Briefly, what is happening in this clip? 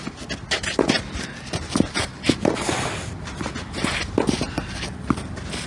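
Tennis rally on a clay court: sharp pops of rackets striking the ball and the ball bouncing.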